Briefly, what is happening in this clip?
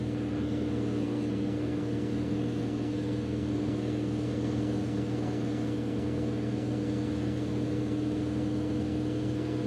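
Ferrari 365 GTB/4 Daytona's 4.4-litre V12 idling steadily.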